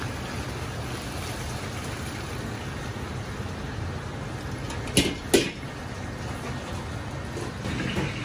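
Boiled spaghetti and its cooking water poured from a wok into a stainless-steel mesh colander, over a steady rushing noise. A little over four and a half seconds in come two sharp clanks in quick succession.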